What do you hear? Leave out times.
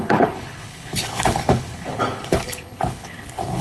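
A wooden spoon stirring thick chakalaka bean stew in a stainless steel pot, with soft scraping between a few sharp knocks of the spoon against the pot.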